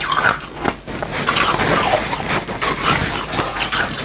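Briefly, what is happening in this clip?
Close-up chewing and crunching of crumbly white ice in the mouth: a dense, irregular run of crackling crunches.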